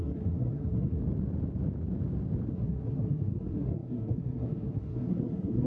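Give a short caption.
Heavy wind rumble on the microphone from a motorboat running across open river water.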